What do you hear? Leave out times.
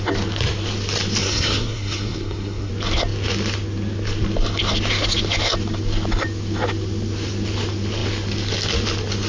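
A small terrier tearing and chewing a crinkly packet.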